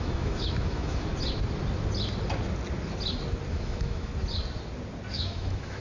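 A bird calling over and over, a short falling chirp about once a second, over a low rumble of wind on the microphone.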